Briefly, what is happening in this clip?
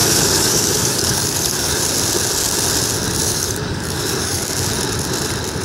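Consumer ground fountain firework spraying sparks with a faint, steady hiss.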